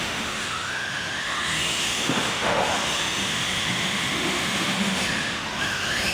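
Radio-controlled monster trucks running on a concrete floor: a steady hiss of electric motors, gears and tyres, with whines that rise in pitch as the trucks speed up, about one and a half seconds in and again about five and a half seconds in.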